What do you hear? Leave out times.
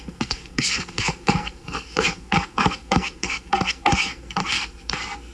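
Chopsticks knocking and scraping inside a paper instant-noodle cup as sauced jjajang noodles are scooped out onto a plate.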